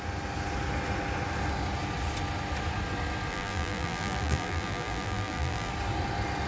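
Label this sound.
trim wheel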